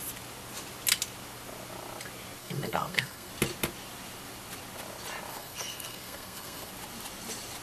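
Tabletop handling sounds of paper-craft work: craft tools and paper being picked up, moved and set down on a desk, with a few sharp clicks, one about a second in and two close together about three and a half seconds in.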